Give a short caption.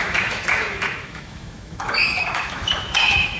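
Celluloid-style table tennis ball clicking back and forth off rubber-faced bats and the table top in fast rallies, echoing in a gymnasium, with a lull between exchanges.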